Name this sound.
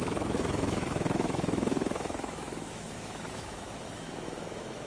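helicopter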